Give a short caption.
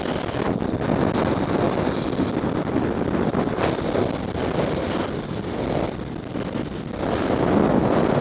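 Freefall wind buffeting the camera microphone during a tandem skydive: loud, steady wind noise that swells and dips in strength.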